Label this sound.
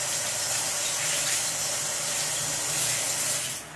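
water tap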